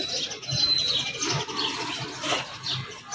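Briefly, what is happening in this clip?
Small birds chirping and twittering in a busy chatter, with a few short whistled notes.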